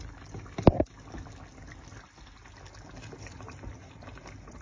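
A simmering curry of hilsa fish and ridge gourd bubbling in a pot while a wooden spoon stirs through it, with one sharp knock about a second in.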